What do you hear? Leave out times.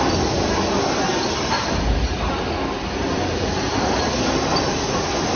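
Victorian rotative steam beam engine running: a steady mechanical clatter of gearing and motion work.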